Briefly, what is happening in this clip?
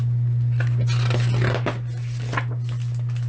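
Pages of a hardcover picture book being turned and handled, paper rustling with a few light clicks.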